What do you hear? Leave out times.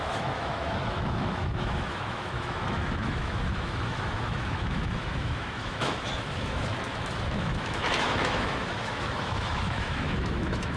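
Wind buffeting the camera microphone in a heavy, fluctuating low rumble, with road traffic passing.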